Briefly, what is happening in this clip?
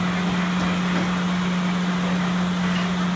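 Farm sawmill machinery running with a steady, even hum.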